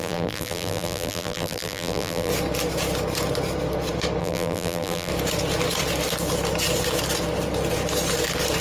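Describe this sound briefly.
Poly (polypropylene) ribbon crinkling and crackling in the hands as the loops of a bow are twisted and fluffed out, in many small irregular crackles over a steady low hum.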